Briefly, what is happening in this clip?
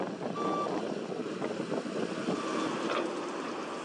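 Komatsu PC78US mini excavator's diesel engine running steadily under work.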